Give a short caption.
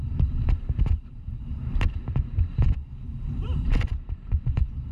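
Mountain bike ridden fast downhill, heard from a camera on the bike or rider: a loud low rumble of tyres and wind on the microphone, broken by frequent sharp clatters and knocks as the bike rattles over bumps and wooden boards.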